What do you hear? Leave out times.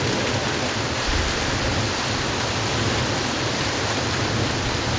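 Heavy downpour: a steady, even hiss of rain pouring onto flooded streets.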